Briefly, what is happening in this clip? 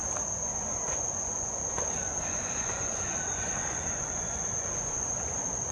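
A steady, high-pitched insect trill in the forest, unbroken throughout. A few faint scuffs of footsteps and rope handling come and go.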